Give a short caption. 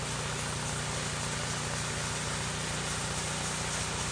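Sawmill engine running steadily while the band saw cuts through a log.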